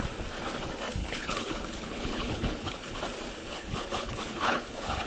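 Mountain bike rolling over a rough dirt and grass trail: a steady rush of tyre and trail noise with frequent small clicks and knocks as the bike rattles over the bumps.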